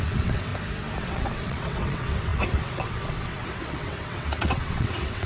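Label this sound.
handling noise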